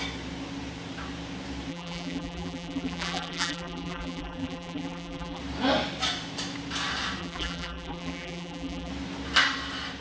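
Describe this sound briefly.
Scattered metallic clinks and knocks from gym equipment under a steady fan hum, as a dumbbell-weighted set of hanging knee raises is done on ab straps.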